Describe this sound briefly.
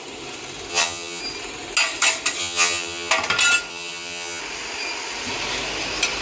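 Metal spatula and ladle clanking and scraping against a wok while rice vermicelli (beehoon) is stir-fried: quick irregular strikes in clusters, with short pauses between.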